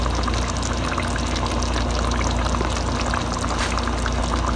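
Pot of brown stew chicken simmering in its sauce: faint steady bubbling with scattered small pops, over a steady low hum.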